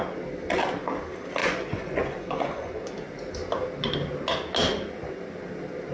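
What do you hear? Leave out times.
Metal spoon clinking and tapping against glass while mushroom spawn is spooned from a paper bag into a jar of popcorn kernels: irregular sharp clinks.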